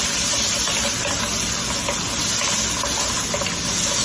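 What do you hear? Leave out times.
Chopped onion, tomato, cashews and green chillies sizzling in hot oil in a nonstick frying pan while a wooden spatula stirs them.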